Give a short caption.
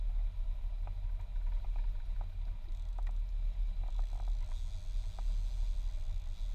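A fishing boat's engine running with a steady low rumble, with scattered light knocks on top.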